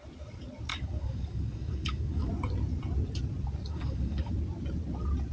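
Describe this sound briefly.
Close-miked eating by hand: scattered wet clicks and smacks from chewing and from fingers mixing rice into fish curry.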